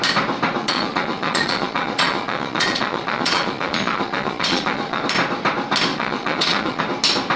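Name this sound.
blacksmith hammer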